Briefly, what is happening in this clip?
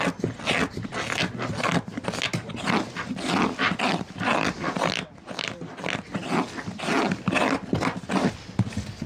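Curved carving knife slicing shavings from the inside of a wooden spoon bowl.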